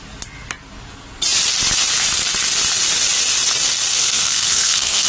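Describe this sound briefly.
A few sharp pops of mustard seeds spluttering in hot oil.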